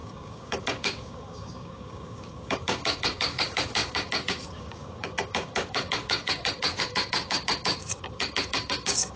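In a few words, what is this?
chisel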